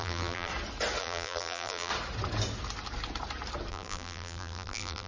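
Thick butter chicken gravy simmering in a pot, bubbling and popping irregularly, over a steady low hum.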